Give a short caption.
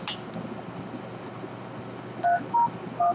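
Telephone keypad touch-tones (DTMF) as a number is dialled.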